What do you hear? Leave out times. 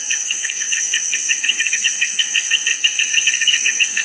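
Night insect chorus.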